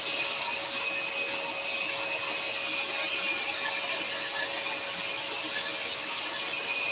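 Axminster Trade AT406SS scroll saw running, its spiral blade cutting through a thin wooden panel: a steady, mostly high hiss with a faint whine.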